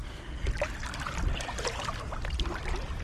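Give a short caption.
River water splashing and dripping as two big wels catfish are let go back into the river.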